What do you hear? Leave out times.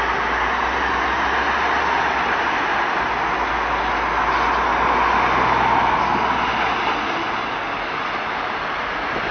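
Heavy diesel semi-trucks driving past on a highway, their engine and tyre noise rising and fading as each goes by.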